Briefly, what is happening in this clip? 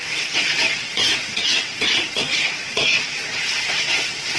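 Instant noodles sizzling in oil in a wok as they are stir-fried until dry.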